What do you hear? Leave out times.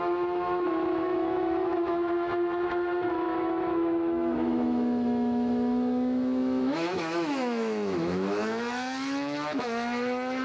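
Drag-racing superbike engines at full throttle, a high whine whose pitch climbs and drops back at each upshift, several times over.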